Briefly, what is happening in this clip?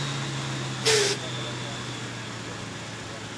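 Lowered early-1960s Chevrolet C10 pickup idling, with about ten short air hisses as its air-ride suspension valves fill and dump the bags to raise and lower the truck.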